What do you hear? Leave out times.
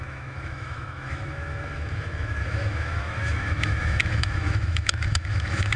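Snowmobile engine running under way as the machine travels along a snow trail.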